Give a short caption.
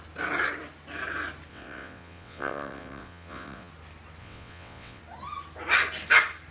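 Bernese mountain dog puppies barking and growling as they play-fight, in a string of short bursts.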